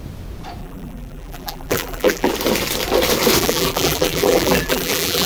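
Packaging rustling and crinkling as a handbag is handled and unwrapped. It starts about one and a half seconds in and grows louder.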